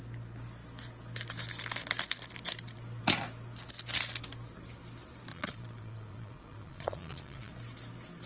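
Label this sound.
booster pack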